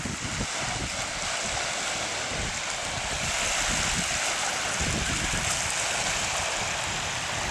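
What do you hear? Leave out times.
Sea surf washing in and breaking against rocks, a steady rushing wash, with gusty wind buffeting the microphone in low, uneven rumbles.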